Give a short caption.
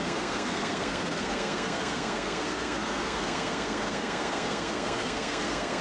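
A steady, even rushing noise like hiss.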